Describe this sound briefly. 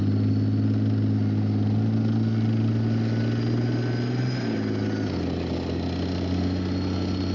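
Heavy vehicle engine running steadily, with a strong low engine note and a high whine above it.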